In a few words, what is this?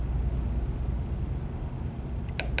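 button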